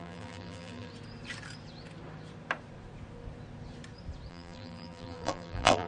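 Eggs tapped and cracked against the rim of an enamel bowl: a few sharp clicks, the loudest about five and a half seconds in, over faint birdsong.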